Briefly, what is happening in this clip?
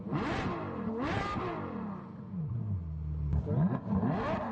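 Ferrari GTC4Lusso engine revved in repeated quick blips through its quad exhaust, the pitch rising and falling each time.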